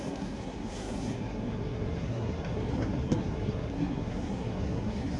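Car driving, heard from inside the cabin: a steady low rumble of tyre and engine noise, with a few faint ticks.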